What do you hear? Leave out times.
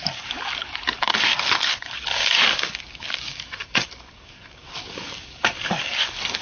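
A long-handled hooked blade hacking and dragging through dry grass and reeds.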